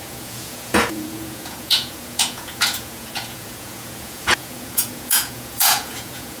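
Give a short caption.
Light clicks and taps, about a dozen at uneven intervals, from the opened base of an Apple HomePod 2 being turned in the hands and fingered at its circuit board.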